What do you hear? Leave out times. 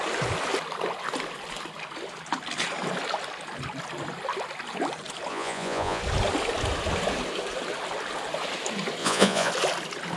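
Sea water washing and lapping against shoreline rocks, a steady rushing noise, with a few brief louder knocks or splashes.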